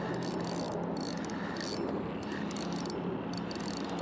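Fishing reel clicking in bursts as a hooked fish is reeled in and fights the line, over a steady low hum and outdoor noise.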